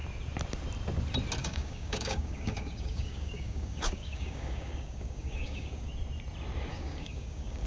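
Scattered sharp clicks and small knocks of hands and pliers working a hook out of a bluegill's mouth, the loudest click about four seconds in, over a steady low rumble of wind or handling on the microphone.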